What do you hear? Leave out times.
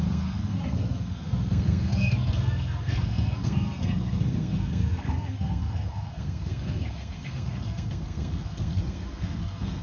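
Low, steady engine rumble of a slow-moving open-carriage passenger road train (kereta kelinci) passing close by, with people's voices chattering over it.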